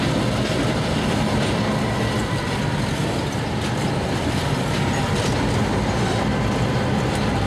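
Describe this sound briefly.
Canadian Pacific freight train rolling past: a steady rumble of steel wheels on rail with some clickety-clack and faint wheel squeal. The drone of its diesel locomotives comes through in the later part.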